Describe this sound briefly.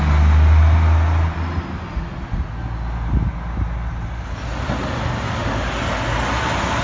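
Heavy diesel truck engines at close range: a Peterbilt truck pulls through, its engine note stepping up and down as it works through the gears.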